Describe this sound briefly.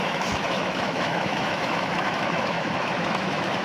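Water gushing steadily from a 3-inch tubewell delivery pipe into a concrete tank, splashing and churning the water in it.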